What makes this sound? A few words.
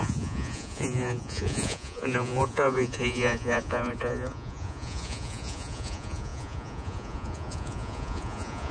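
voice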